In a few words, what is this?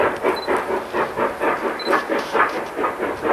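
steam locomotive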